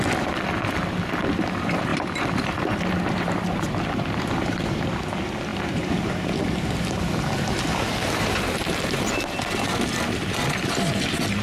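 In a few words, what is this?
SUV engine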